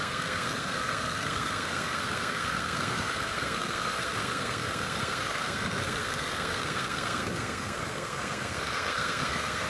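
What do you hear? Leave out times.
WLToys 12428 RC truck's electric motor and geartrain whining steadily at speed, over the rough hiss of its tyres on asphalt.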